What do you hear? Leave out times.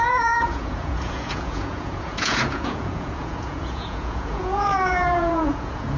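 Domestic cats yowling in a standoff.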